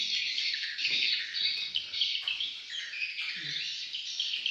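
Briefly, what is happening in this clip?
Swiftlet calls filling a swiftlet house: a dense, unbroken high twittering of many short chirps.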